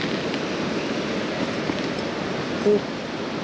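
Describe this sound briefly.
Steady rush of flowing river water.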